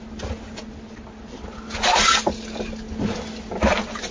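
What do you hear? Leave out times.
A person handling things and moving about in a log dugout.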